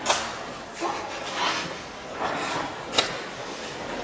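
Two sharp snaps, about three seconds apart, from a stretched rubber band being released. Boys' voices murmur between them.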